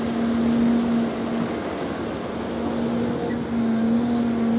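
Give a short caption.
Heavy diesel earthmoving machinery running steadily: a Cat articulated dump truck and a Cat hydraulic excavator working as dirt is loaded.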